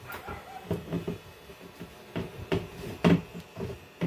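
Irregular knocks and clicks of a clothes cabinet's parts being handled and fitted during assembly, the loudest knock about three-quarters of the way through.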